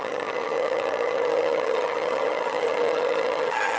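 Electric stand mixer running steadily on low speed, its dough hook kneading a stiff bread dough in a steel bowl. Near the end the motor steps up to a higher, louder pitch as it is switched to a faster speed.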